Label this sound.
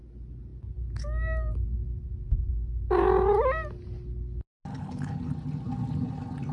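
cat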